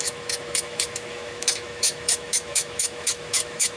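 A metal file scraped in short, quick strokes across a freshly quenched O1 tool steel knife blade to test its hardness, about three to four rasping strokes a second from about halfway through. The black carbon scale on the surface files a little soft.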